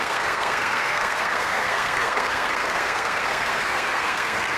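Audience applauding steadily for a newly drafted player.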